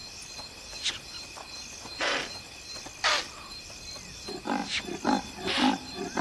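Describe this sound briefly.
Male leopard giving its sawing call.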